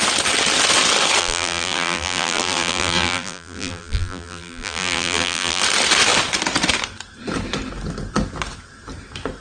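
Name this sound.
plastic packaging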